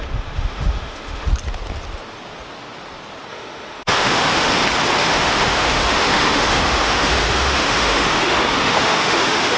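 Small mountain stream rushing and splashing over rocks, a loud, steady rush that starts abruptly about four seconds in.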